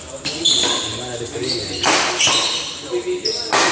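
Badminton rally: two sharp racket strikes on the shuttlecock, about two seconds in and again near the end, with short high squeaks of sneakers on the court between them.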